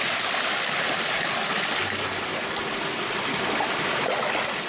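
Water poured from a wooden bucket cascading over a person's shoulders and splashing into a river, easing off about two seconds in; the bucket is then dipped back into the river for another scoop.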